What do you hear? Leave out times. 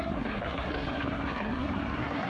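An aircraft flying overhead.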